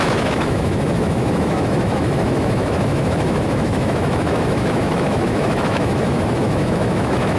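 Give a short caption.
Loud, steady helicopter cabin noise, the engine and rotor heard from inside the cabin in flight.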